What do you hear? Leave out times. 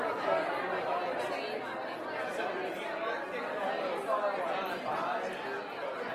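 Congregation chatting after a church service: many overlapping conversations at once, a steady hubbub of voices with no single speaker standing out.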